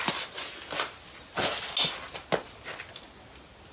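A few faint, scattered clicks and knocks, with a brief scuffing noise just before the two-second mark.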